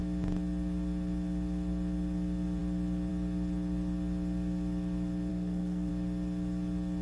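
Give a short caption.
Steady low electrical mains hum on the soundtrack of a silent archival film transfer.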